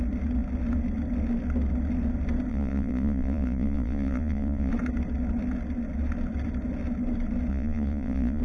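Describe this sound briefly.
Steady low rumble of wind and road noise on the microphone of a rear-facing action camera on a moving bicycle, with a constant hum underneath.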